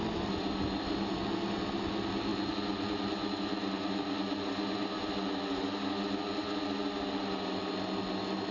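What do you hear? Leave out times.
Hexacopter's electric motors and propellers droning steadily in flight. Several pitches waver slightly up and down as motor speeds shift, over a rough low rumble.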